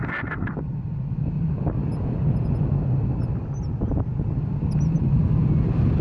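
Wind buffeting the microphone of a camera carried on a tandem paraglider in flight: a steady, loud low rumble of rushing air that swells slightly toward the end.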